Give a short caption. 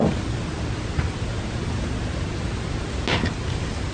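Feather wand cat toy slapping and landing on a carpet.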